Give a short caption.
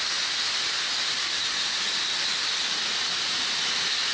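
Several battery-powered toy trains running at once on plastic track.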